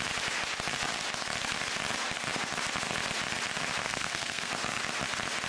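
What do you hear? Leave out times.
A 1000-shot firecracker string going off.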